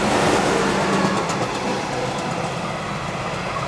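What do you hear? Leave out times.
Trains on the line.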